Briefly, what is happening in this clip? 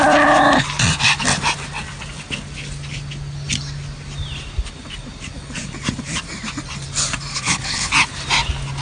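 Pomeranians panting as they play.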